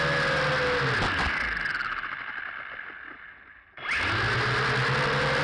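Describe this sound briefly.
A small vehicle's motor running loud with a wavering pitch.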